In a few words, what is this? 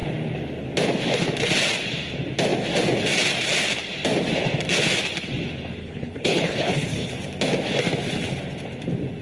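fireworks cake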